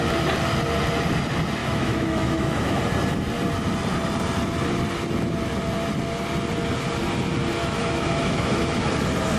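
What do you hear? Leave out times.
Engine of a Starke amphibious backhoe dredger running as the machine drives on its steel crawler tracks, a steady mechanical din with the clatter of the tracks.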